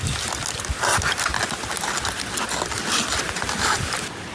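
Aluminium foil packet crinkling and crackling as a knife digs and scrapes into the cooked food inside, a quick run of sharp clicks and rustles that stops suddenly about four seconds in.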